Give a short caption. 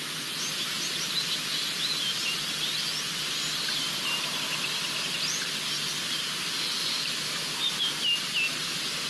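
Birds chirping in many short, scattered high calls over a steady hiss of bush ambience.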